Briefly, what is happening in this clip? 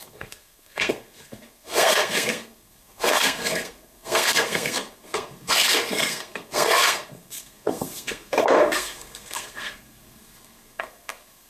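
Wooden plough plane cutting a groove along a thin wooden strip.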